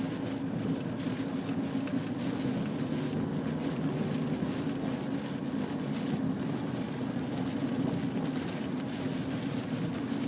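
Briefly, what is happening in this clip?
Steady in-car road noise while driving on a rain-soaked highway in heavy rain: a low drone with hiss from tyres and spray on the wet road and rain on the car.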